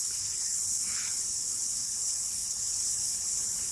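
Cicadas chorusing: a steady, continuous high-pitched buzz.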